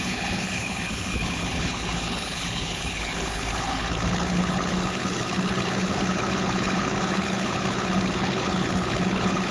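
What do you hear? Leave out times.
Ferguson TED20 tractor's four-cylinder engine running steadily as it drives a circular saw bench. The saw blade cuts through logs several times, each cut adding a rasping, higher sound over the engine that comes and goes.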